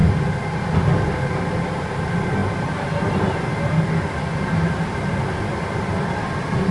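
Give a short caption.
Ganz-Mávag M1 metro railcar running between stations, heard from inside the car: a steady rumble of wheels and running gear with a faint steady whine above it.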